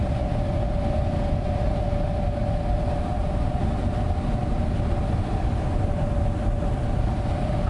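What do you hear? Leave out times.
Steady roar of river water pouring over a hydroelectric dam's spillway, with a steady low hum running through it.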